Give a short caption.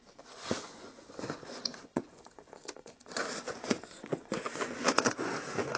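Cardboard shipping box being opened and unpacked by hand: irregular rustling and crinkling of packaging, with scattered taps and knocks.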